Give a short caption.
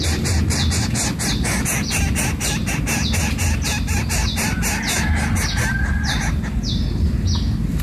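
Coucal and chick at the nest, making a few faint short chirps over a steady low rumble.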